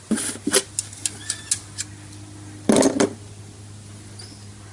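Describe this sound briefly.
Small clicks, taps and scrapes of a steel rule, marker pen and silicone hose being handled on cardboard.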